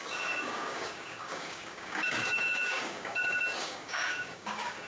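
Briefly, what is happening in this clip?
Cotton bedsheets rustling and flapping as they are shaken out and spread over a person lying down. Through it a high, steady tone sounds again and again in short pulses, in groups of two or three.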